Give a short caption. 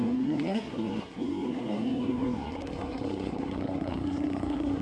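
Enduro dirt bike engine running hard on the throttle, its pitch rising and falling constantly as it revs up and down.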